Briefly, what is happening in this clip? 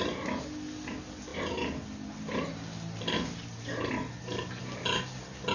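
A sow and her litter of newborn piglets grunting and squealing while the piglets suckle, many short calls in quick succession.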